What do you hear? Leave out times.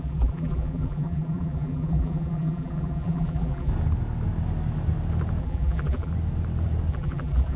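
CFMoto UForce side-by-side's engine running steadily while driving a dirt and gravel trail, with rumble from the tyres and chassis.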